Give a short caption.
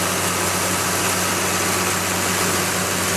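Over-the-row olive harvester working along a row of trees, its diesel engine and harvesting mechanism running steadily with a constant hum and dense mechanical clatter.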